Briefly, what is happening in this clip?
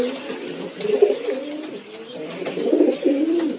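Doves cooing: a run of low, wavering coos that overlap and swell in loudness several times.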